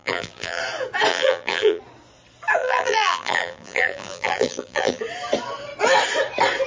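People laughing and coughing in short bursts, with snatches of unclear talk.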